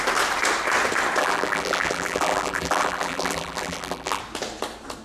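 Audience applauding with many hands clapping, thinning out and fading over the last two seconds.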